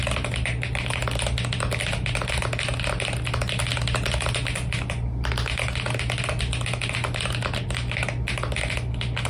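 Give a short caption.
Fast, continuous typing on an Akko Alice Pro mechanical keyboard with factory-lubed Gateron Baby Kangaroo tactile switches, a polycarbonate plate and PBT cherry-profile keycaps, a sound the uploader calls thocky and marbly.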